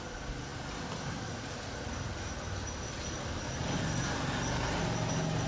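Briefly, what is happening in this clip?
Traffic noise: a large road vehicle approaching.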